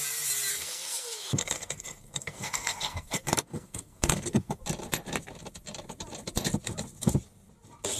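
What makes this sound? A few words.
angle grinder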